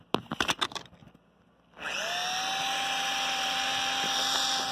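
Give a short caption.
A few clicks and knocks.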